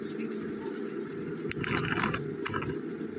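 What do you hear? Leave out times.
Masala paste of onion, yogurt and nut paste frying in oil in a kadai.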